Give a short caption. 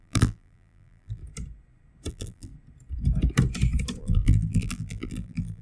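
Typing on a computer keyboard: short runs of rapid key clicks with brief pauses between them.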